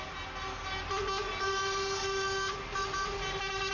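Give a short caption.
Lorry tractor units passing, sounding their air horns over the run of their diesel engines.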